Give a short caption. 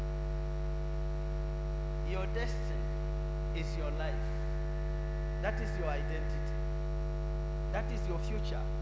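Steady electrical mains hum from the sound system: a constant low buzz with a ladder of overtones above it, unchanging in level.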